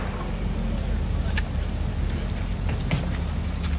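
Low, steady hum of a Lexus LX 600's twin-turbo V6 running at low speed, with a few scattered light ticks of rain on wet pavement.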